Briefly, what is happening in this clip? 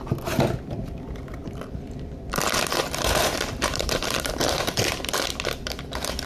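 Toy packaging being opened by hand: clear plastic bags of building-block pieces crinkling and tearing.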